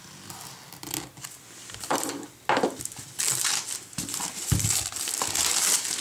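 Plastic shrink-wrap on a cardboard box being slit with a box cutter, then peeled and crinkled off. The irregular crackling rustles get louder after a couple of seconds, and a couple of low knocks come near the end.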